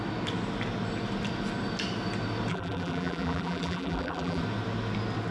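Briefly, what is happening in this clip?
A steady machine hum with a thin high whine running under it, and scattered light clicks and clinks of cutlery on a plate.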